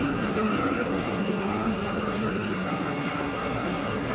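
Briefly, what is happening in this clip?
Airbus A340-600's four Rolls-Royce Trent 500 jet engines spooling up to take-off power.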